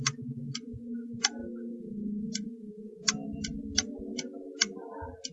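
Computer mouse clicking about a dozen times at irregular intervals, a few quick clicks in a row, over a faint low hum that stops near the end.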